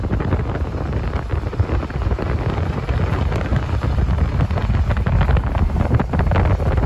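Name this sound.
steam locomotive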